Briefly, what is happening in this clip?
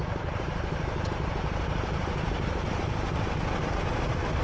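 British Rail Class 25 diesel locomotive, its Sulzer six-cylinder engine running as it hauls a train of coaches towards and past, growing steadily louder throughout.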